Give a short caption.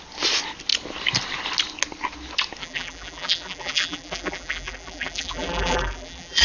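Close-miked chewing of a mouthful of microwaved meatballs and couscous in tomato sauce: soft, wet mouth clicks and smacks, with no speech.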